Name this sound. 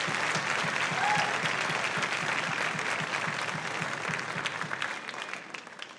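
applause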